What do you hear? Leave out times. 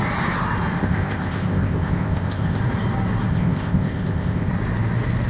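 Steady engine and road noise heard inside a car's cabin while it is driven at moderate speed.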